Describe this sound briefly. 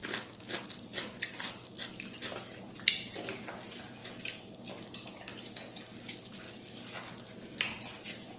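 Eating sounds: chewing, with irregular small clicks and taps throughout.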